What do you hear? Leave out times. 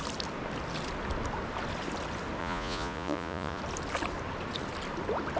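Sea kayak moving through calm water: the paddle blade dipping and splashing with each stroke, and water trickling and lapping along the hull.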